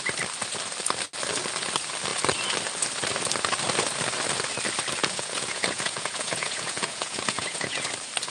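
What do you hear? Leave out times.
Steady rain pattering, a dense hiss studded with the clicks of countless individual drops.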